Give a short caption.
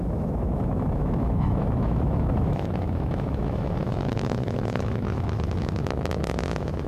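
Ariane 5 ECA rocket's two solid boosters and Vulcain 2 main engine during ascent.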